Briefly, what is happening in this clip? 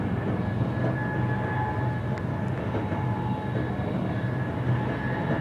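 Steady rumble of a train running along the track, heard from inside the carriage.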